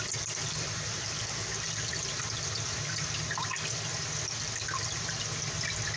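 Water trickling and dripping as it is tipped slowly from a bucket into a pond: small scattered drips over a steady low hum.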